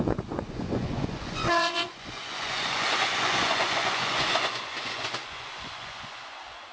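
A Northern Class 156 diesel multiple unit gives one short horn blast about one and a half seconds in, then passes close by with a steady rushing of wheels on rail. Wind buffets the microphone before the horn. The sound cuts off abruptly near the end.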